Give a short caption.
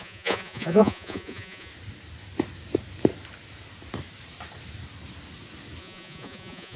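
Outdoor marsh sound.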